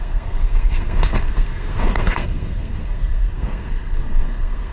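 Bicycle riding on a paved path: steady wind and rolling rumble on a bike-mounted camera's microphone, with a few sharp clicks or rattles about one to two and a half seconds in.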